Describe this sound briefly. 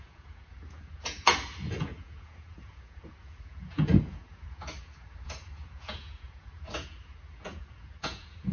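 A dozen or so sharp clicks and knocks at irregular intervals.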